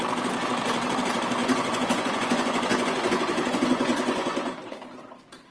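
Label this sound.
sewing machine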